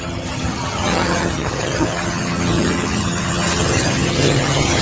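A light helicopter flying low overhead: the steady, even-pitched drone of its rotor and engine, fading away about four seconds in as it passes.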